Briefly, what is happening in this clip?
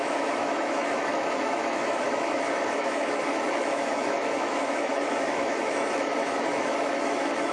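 Small homemade jet engine running loud and steady with its exhaust flame lit.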